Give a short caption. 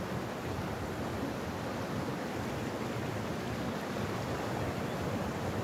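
Shallow mountain stream rushing over boulders and small rapids: a steady, even wash of running water.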